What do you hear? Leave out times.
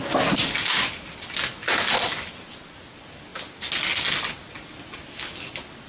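Light clicks and taps from a kitten playing with a small ball on a wooden floor, coming in several short clattering bursts with pauses between.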